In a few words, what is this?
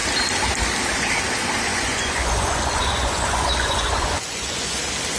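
flowing water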